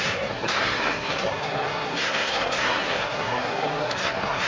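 Takeuchi machine running an FAE forestry mulcher head, its diesel engine and spinning drum making a steady loud din. The drum's grinding swells in three surges as it chews through brush and wood debris.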